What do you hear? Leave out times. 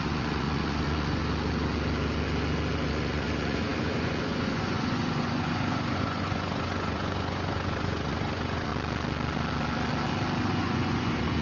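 Shale shaker running steadily: the even drone of its electric vibrator motor shaking the screen deck, with a wash of noise from drilling mud flowing across the screens.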